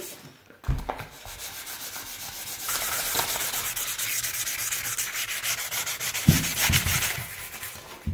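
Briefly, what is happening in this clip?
Hand wet-sanding of a painted wheel cover from a 1950s Ransomes reel mower: abrasive paper rubbing with a steady scratchy sound, the part misted from a spray bottle.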